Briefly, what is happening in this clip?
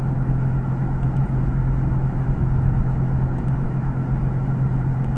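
A steady low hum with an uneven low rumble underneath, swelling and fading.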